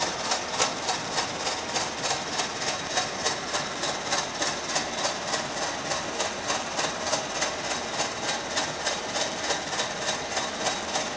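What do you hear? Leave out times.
Meccano model Corliss steam engine running, its metal rods, linkages and spinning flywheel making a fast, even mechanical clatter.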